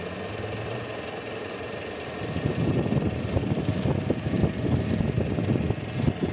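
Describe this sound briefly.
Renault Modus 1.2 petrol four-cylinder idling steadily under the open bonnet, with wind buffeting the microphone in uneven gusts.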